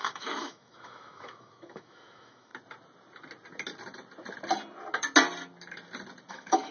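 Claw machine mechanism clicking and clattering, with two sharper knocks about five seconds in and near the end, each followed by a short low hum.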